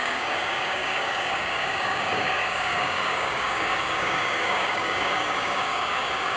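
Electric heat gun blowing steadily with an even hiss while heat-shrinking tint film onto a car's rear windshield.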